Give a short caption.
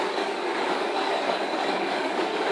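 Corn puff snack extrusion line running: a dense, steady machinery noise with a thin high whine running through it.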